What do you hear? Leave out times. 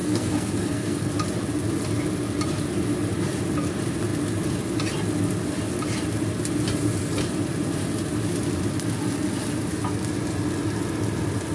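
Chopped shallots, garlic, chilies and fried tempe cubes sizzling in oil in a nonstick frying pan, stirred with a wooden spatula that gives light taps and scrapes against the pan, over a steady low hum.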